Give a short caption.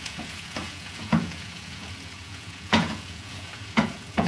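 Food sizzling in a frying pan while a wooden spatula stirs it. About a dozen sharp knocks of the spatula against the pan sound through it.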